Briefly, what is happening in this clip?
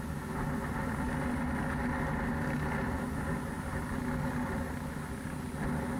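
Off-road motorcycle engine running steadily while riding over a rough dirt track.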